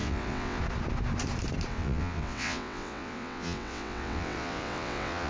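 Rustling and soft bumps on a bed comforter as a kitten chases a string pulled across it, over the steady hum of a box fan; the rustling dies away about two and a half seconds in, leaving the fan.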